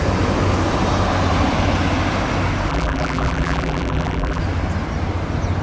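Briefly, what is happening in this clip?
Steady low engine drone and traffic noise with no voices.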